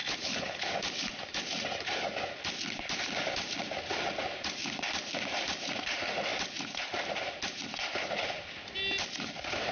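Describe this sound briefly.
Semi-automatic rifle fire from a bullpup rifle.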